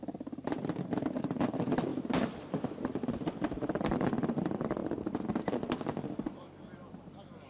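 Many explosive charges buried in an earthen dyke go off one after another, a dense string of rapid sharp cracks that stops about six and a half seconds in.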